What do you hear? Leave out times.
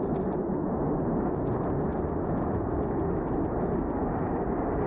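F-22 Raptor's twin Pratt & Whitney F119 turbofans at takeoff thrust as the fighter lifts off.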